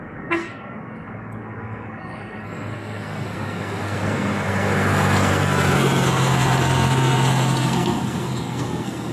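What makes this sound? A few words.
truck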